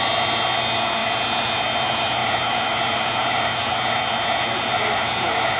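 Handheld heat gun running steadily: an even rush of blown air with a faint steady motor whine. It is warming glued phone parts to soften the adhesive so they can be peeled off.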